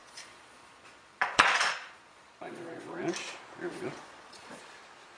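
Metal hand tools clinking on the outboard's lower unit as a socket is set onto the shift-shaft lock nut: a couple of faint ticks, then one sharp metallic clink with a short ring about one and a half seconds in.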